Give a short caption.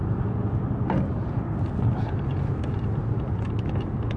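Steady outdoor background rumble.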